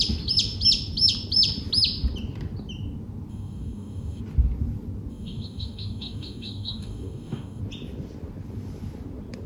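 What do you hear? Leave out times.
Domestic chicks peeping.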